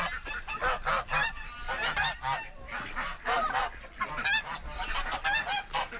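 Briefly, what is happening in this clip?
Domestic geese honking over and over, several birds calling over one another.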